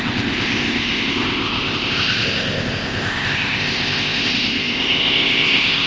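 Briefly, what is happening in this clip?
Motorised grass trimmers running, their small engines revving up and down.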